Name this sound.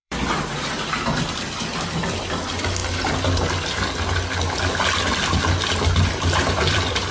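water tap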